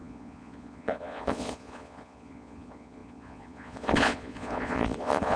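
Fireworks going off: a sharp bang about four seconds in, followed by nearly two seconds of crackling, with a couple of smaller pops earlier.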